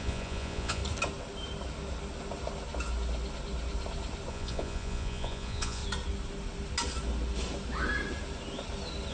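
Metal spoon clinking and scraping against a stainless steel pot of soup, a handful of separate sharp clinks over a steady low hum, with a few faint high chirps in between.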